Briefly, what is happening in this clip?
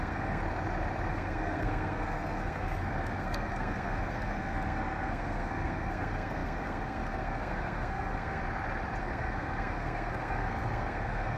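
Vehicle engine idling steadily.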